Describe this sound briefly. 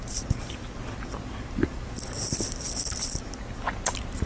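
A cat crunching and chewing a cheddar cheese Pringles crisp.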